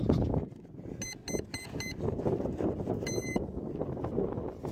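Electric speed controller of a model plane beeping after its 4S LiPo battery is plugged in: four short beeps, then one longer beep as it arms. Wind rumbles on the microphone underneath.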